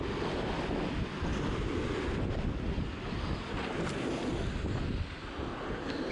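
Sea waves breaking and washing in foam over the rocks, with wind buffeting the microphone. A single sharp click near the end.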